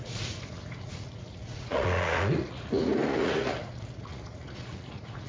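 Pieces of rabbit liver tipped from a bowl into a frying pan of simmering rabbit: two short wet sounds about one and a half and two and a half seconds in, over a steady low hum.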